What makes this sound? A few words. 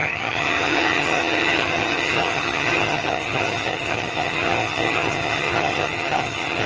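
hand mixer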